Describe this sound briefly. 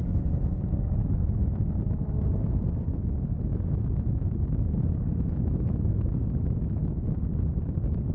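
Dodge Challenger Scat Pack's 6.4-litre HEMI V8 running straight through with its mufflers deleted, heard from inside the car as it is driven.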